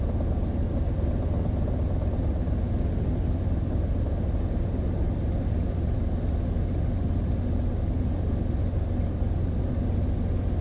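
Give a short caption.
Robinson R22 helicopter in cruise flight, heard from inside the cockpit: a loud, steady drone of rotor and piston engine, heaviest in the deep bass, with no change in level.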